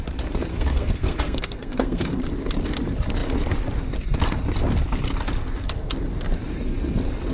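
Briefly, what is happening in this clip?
Mountain bike ridden fast on dirt singletrack: tyres running over packed dirt and stones, with frequent clicks and rattles from the bike, under wind buffeting the helmet or handlebar camera's microphone.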